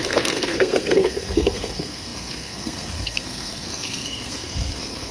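Rustling and light clicks and knocks in the first two seconds or so, as of someone shifting among leaf litter and handling gear, then a steady quiet background hiss.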